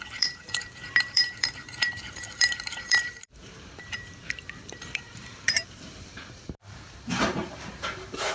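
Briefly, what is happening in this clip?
Spoon clinking against a ribbed glass bowl while stirring a white flour paste.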